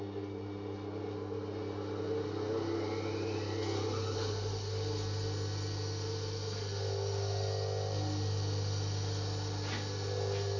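Vintage GMF electric bench grinder running steadily just after being switched on, a steady motor hum with a whir.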